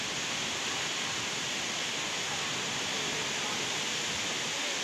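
Steady rush of a tall waterfall and its water running over the rocks below, a continuous even hiss without breaks.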